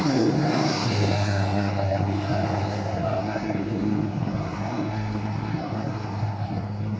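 Road traffic on a bend: concrete mixer trucks' diesel engines running steadily, with a car and motorcycles passing close by, loudest from about half a second to two seconds in.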